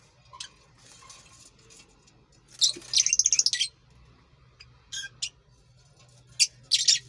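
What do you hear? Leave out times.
Fischer's lovebirds calling: shrill, high-pitched chirps scattered throughout.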